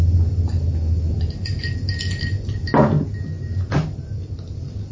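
Ice clinking in a drinking glass, then the glass set down on a wooden cutting board with a loud knock just under three seconds in, and a second, lighter knock about a second later. A distant motorcycle's low rumble fades out in the first second and a half.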